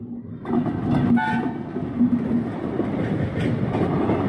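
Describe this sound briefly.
WDG3A diesel locomotive (ALCO engine) and its train passing close by: engine rumble and wheels clattering over the rails.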